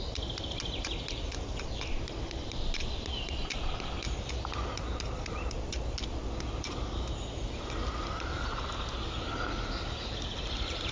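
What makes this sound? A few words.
eggshell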